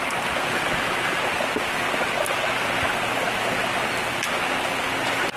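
Steady hiss-like background noise with a sharp click of the plastic speedometer gauge housing being handled during disassembly, a little under two seconds in, and a fainter click later.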